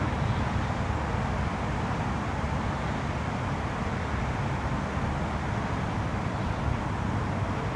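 Steady outdoor rush of distant road traffic, with a low, uneven wind rumble on the microphone underneath.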